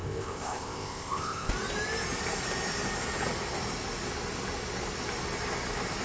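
Electric stand mixer switched on: its motor whine rises in pitch over about a second as it comes up to speed, then runs steadily as it beats butter with herbs for a compound butter. A short knock comes just after it starts.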